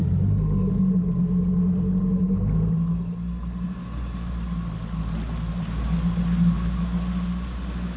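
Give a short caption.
A boat's outboard motor runs steadily with the boat underway, over a hiss of water and wind.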